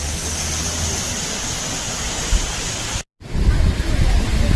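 A small mountain waterfall splashing over rocks: a steady rush of water. A brief silent gap comes about three seconds in, and after it the rush is louder and deeper.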